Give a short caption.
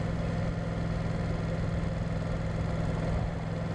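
Yamaha Tracer 700's parallel-twin engine running steadily while the motorcycle cruises, picked up by a camera mounted on the bike.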